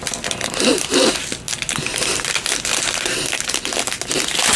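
Small plastic zip-top bags of diamond painting drills crinkling as they are handled and laid out, with many small irregular clicks and rustles.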